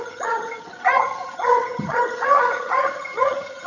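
Several dogs barking over and over, their short barks overlapping in a continuous chorus.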